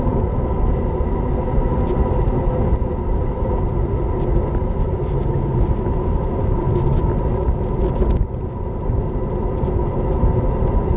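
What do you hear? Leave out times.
Steady wind rush and tyre-on-asphalt rumble picked up by an action camera riding on a moving road bike, loud and unbroken.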